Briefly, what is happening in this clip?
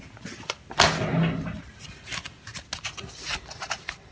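Handling noise of objects being moved on a worktable.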